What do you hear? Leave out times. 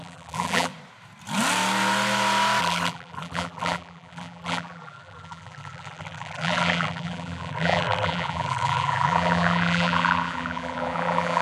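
Monster truck engine revving hard and dropping back again and again, with short sharp throttle blips.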